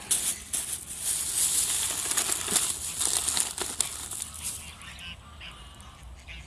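Plastic biscuit bag crinkling and rustling as it is opened, for about five seconds. Then it goes quieter, and faint short calls from the waterfowl come in near the end.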